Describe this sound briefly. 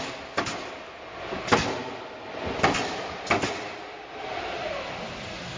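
Industrial robot at work on a window frame.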